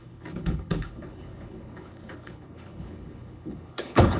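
Light footsteps and small knocks as someone walks off, then a single loud thud near the end as an interior door is pushed shut.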